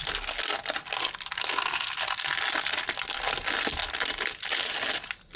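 Clear plastic packaging bags crinkling and rustling as hands handle them and pull out frosted plastic tab dividers. The crinkling stops shortly before the end.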